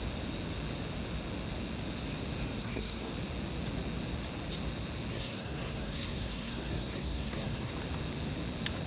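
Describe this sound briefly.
Night insects, crickets among them: a steady high-pitched trill, with sharper, faster chirps from other insects coming and going over it in several short spells. A few faint taps show through.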